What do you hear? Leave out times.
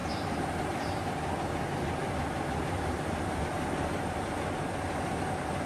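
Steady low rumble and hum of a stationary diesel passenger train idling beside the platform.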